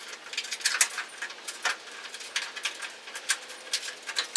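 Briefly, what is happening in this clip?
Hands working metal parts and tools at the front of a 1963 Chevy pickup's grille.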